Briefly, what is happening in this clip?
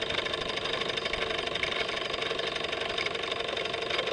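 Wilesco D36 toy steam roller's live-steam engine running fast and steady, a rapid even clatter of strokes.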